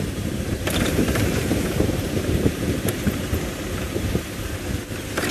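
Open safari vehicle driving along a sandy dirt track: a steady low engine and tyre rumble, with a few sharp knocks and rattles as it goes over bumps.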